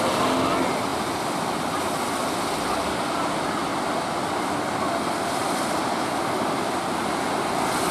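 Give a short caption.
Steady rushing of rough breaking waves and churning water, mixed with the drone of a small outrigger fishing boat's engine under way.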